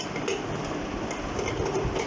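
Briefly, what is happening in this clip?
Scattered light clicks and taps of a small screwdriver and a heat-gun holder bracket being screwed onto the side of a soldering station's case.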